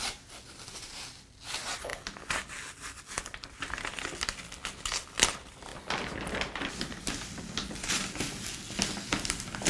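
Paper wrapping being torn open and crumpled by hand: irregular crinkling and rustling, broken by sharp rips.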